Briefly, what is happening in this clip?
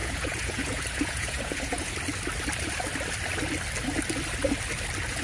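Water running steadily in a man-made park stream, a continuous murmur that neither stops nor changes.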